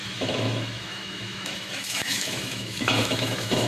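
Metal spatula scraping and clinking against a tawa (flat griddle) as a roti is turned over, with oil sizzling under the roti. The clinks and scrapes come in a cluster during the second half.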